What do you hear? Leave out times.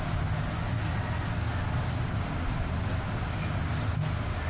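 Metal spoon scraping and spreading cinnamon-sugar filling over rolled-out dough in light, repeated strokes, over a low steady hum.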